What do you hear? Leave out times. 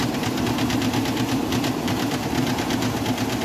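A 15 kg top-loading washing machine spinning its tub at high speed, a steady motor hum under a fast, continuous rattling and knocking as the out-of-balance tub shakes in its frame.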